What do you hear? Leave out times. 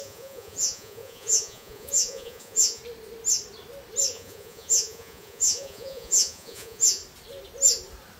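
Juvenile Diderick cuckoo begging.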